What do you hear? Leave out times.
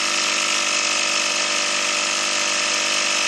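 A small electric air compressor switches on and runs at a steady pitch, pressurizing a bottle of 80W-90 gear oil so the oil is pushed up a hose into a manual transmission's fill hole.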